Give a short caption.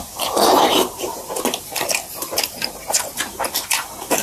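Close-miked chewing and lip-smacking of people eating makai dhido (maize-flour porridge) and chicken curry by hand: a steady stream of short wet smacks, with a few louder mouthfuls standing out.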